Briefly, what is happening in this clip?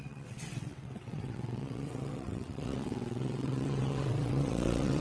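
A motor vehicle engine running.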